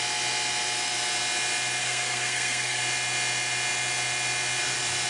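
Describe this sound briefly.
Newly installed spindle of a Fadal 4020 CNC vertical machining center running steadily at 7,000 RPM, a constant whine made of several held tones.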